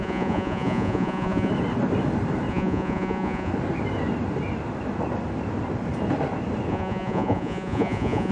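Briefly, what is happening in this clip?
JR 209 series electric commuter train running along the track, heard from inside the leading car: a steady, loud rumble of wheels on rail.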